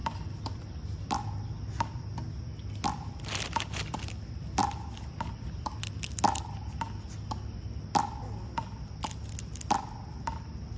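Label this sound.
chipmunk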